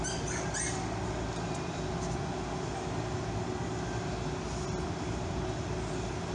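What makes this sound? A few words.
background noise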